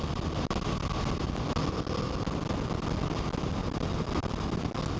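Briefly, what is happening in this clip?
Steady wind rush on the microphone over a motorcycle running at about 90 km/h, with the engine and tyres on a wet road underneath.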